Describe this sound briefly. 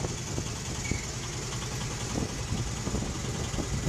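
Small river boat's engine running steadily under way, a continuous low hum with a fast even beat, over the rush of water and wind past the hull.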